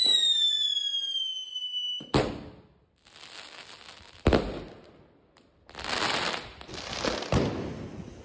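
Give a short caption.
Consumer fireworks going off.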